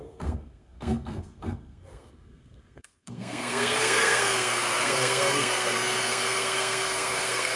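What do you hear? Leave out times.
A few handling clicks and knocks.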